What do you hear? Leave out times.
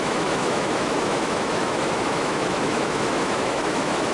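Rushing river water, loud and steady.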